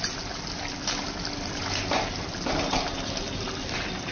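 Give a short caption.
Mashed fried brinjal dropped into simmering tamarind gravy in a metal kadai, with wet, sloppy stirring by a slotted steel spoon.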